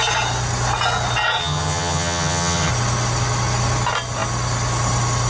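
Fire truck stabilizer leg lowering onto its steel ground pad: a few metallic clanks, two close together near the start and one about three and a half seconds in, over a steady low engine hum.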